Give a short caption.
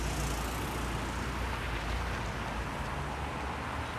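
Steady city road-traffic noise from cars and buses passing on a wide street, with a constant low rumble.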